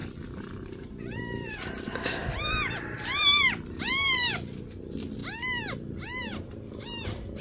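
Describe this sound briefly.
Newborn kittens mewing.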